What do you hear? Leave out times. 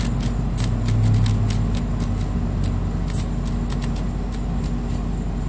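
Scattered brief rustles and crackles of dry leaves and weeds as a kitten paws at a cicada on the ground, over a steady low hum.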